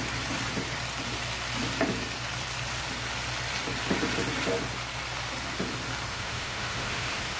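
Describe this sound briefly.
Long beans and fried tofu sizzling steadily in a non-stick frying pan.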